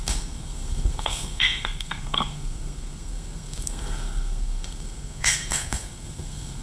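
Sharp fingertip taps and clicks on a smartwatch: three quick ones in a row about a quarter second apart, a scatter of lighter clicks with a brief high chirp around one and a half seconds in, then another quick set of three near six seconds.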